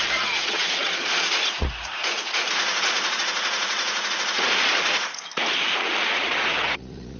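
Sustained rapid machine-gun fire, a dense unbroken rattle of shots, with a single low thud about one and a half seconds in. Near the end the firing stops for about a second, leaving a low steady hum, then starts again.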